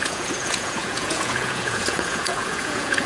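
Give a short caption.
Outdoor countryside ambience: a steady hiss.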